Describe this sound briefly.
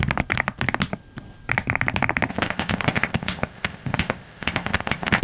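Fast touch-typing on a GEEKZB STORY65 R3 gasket-mount mechanical keyboard with NEO White linear switches and Cherry-profile dye-subbed keycaps.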